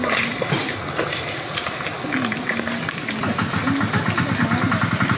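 Small fish frying in hot oil in a pot over a wood fire, sizzling and crackling with scattered pops. From about three and a half seconds in, a steady engine-like throb grows louder beneath it.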